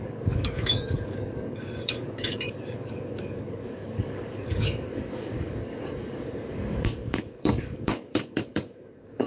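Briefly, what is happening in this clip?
Metal clinking and knocking as a curved metal part gripped in locking pliers is worked against a steel block: scattered light clinks.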